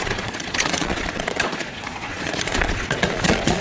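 Mountain bike rolling over a gravel track: steady tyre and riding noise, with scattered sharp clicks and rattles from the bike over bumps, more of them near the end.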